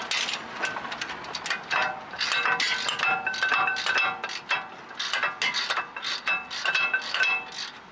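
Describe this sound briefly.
A socket ratchet clicking in quick, irregular runs, with ringing metal clinks, as the 15 mm bolt of a rear brake caliper support bracket is undone.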